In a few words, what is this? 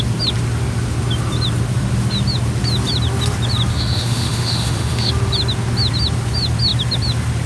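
chicken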